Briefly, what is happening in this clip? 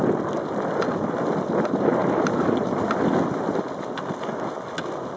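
Wind rushing over the microphone of a camera on a moving bicycle, a steady dense noise, with a few faint irregular clicks.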